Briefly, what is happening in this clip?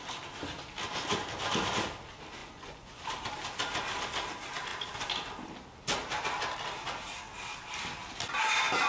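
Steel hand trowel scraping across wet concrete in quick repeated strokes with a metallic ring.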